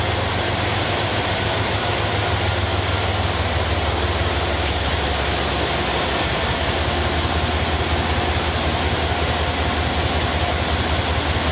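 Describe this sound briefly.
GE Genesis P32AC-DM diesel locomotive running with a steady, low engine drone as the train rolls slowly alongside the platform and comes to a stop.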